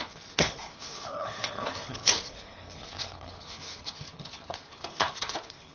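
Inflated latex balloons being handled: rubbery squeaks and rustling with sharp taps, the loudest about half a second in, again just past two seconds and around five seconds.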